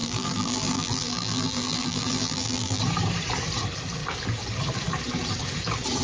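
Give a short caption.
Tap water running into a bathroom sink while a charcoal face mask is rinsed off.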